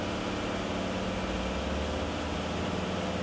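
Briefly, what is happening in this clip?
Steady, unbroken machinery drone of a central-mix concrete plant: the tilted mixer drum turning as it pours wet concrete into a ready-mix truck's turning drum, with the truck's diesel engine running to drive its drum.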